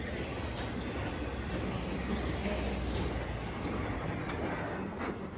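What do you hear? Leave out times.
Intermodal freight cars carrying double-stack containers and highway trailers rolling past: a steady rumble of steel wheels on rail with a few sharp clicks.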